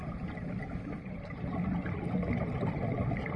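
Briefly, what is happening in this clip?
Underwater sound around scuba divers on a pool bottom: a steady low rumble, with now and then a short gurgling hiss of exhaled bubbles from a regulator.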